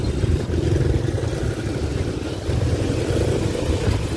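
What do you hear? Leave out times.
Ride on a motorbike through city traffic.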